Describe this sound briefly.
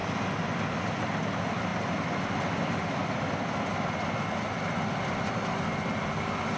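FMWorld WD102PRO rice combine harvester running steadily while harvesting, its engine and cutting and threshing machinery making an even, dense mechanical noise.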